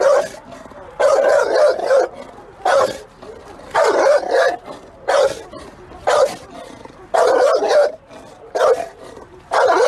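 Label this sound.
dog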